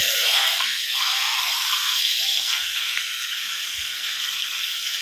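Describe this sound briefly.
Kitchen sounds: a metal utensil scraping and knocking against a pot in irregular bursts over a steady hiss.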